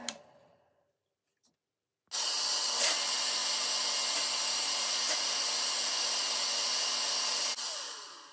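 Craftsman disc sander running while the edge of a white PVC trim block is rounded on its sanding disc. Near the end it is switched off and coasts down, its pitch falling as it fades. In the first second, a drill press motor's hum stops and dies away.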